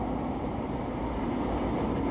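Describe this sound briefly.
Metro train pulling into the station and braking to a stop: a loud rumble of wheels on rail.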